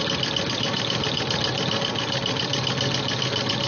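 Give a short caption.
Robart beam-type Stirling engine running with a fast, even mechanical clatter from its pistons, beam linkage and flywheel, slowly getting quieter. With the alcohol lamp taken away, it is running on the heat left in its glass hot cylinder as it cools.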